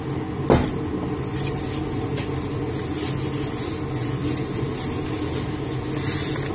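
A single sharp knock as a piston with its connecting rod is set down on a workbench, followed by a steady low background hum.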